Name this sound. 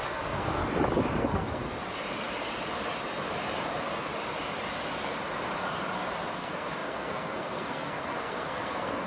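jet engine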